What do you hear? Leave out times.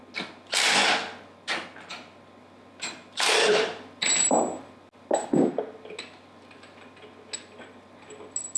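Cordless impact wrench run in four short bursts, loosening the head bolts on a Hypro D50 diaphragm pump. Several lighter knocks and clunks of metal parts being handled follow.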